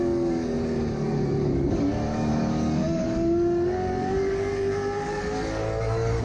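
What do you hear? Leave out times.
Late model stock car's V8 engine at racing speed, heard from inside the cockpit.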